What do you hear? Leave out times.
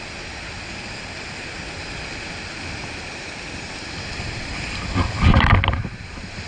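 Surf washing over a rocky shore, a steady rushing that swells and fades with the waves. A few sharp clicks and knocks come from hands handling fishing line and a lure close to the microphone.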